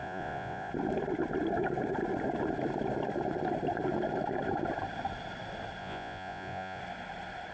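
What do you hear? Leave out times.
Scuba diver breathing through a regulator, heard underwater.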